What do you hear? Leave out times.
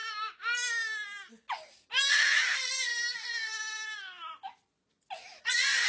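Baby crying hard: a string of long, high wails, each falling a little in pitch, broken by short gasps for breath.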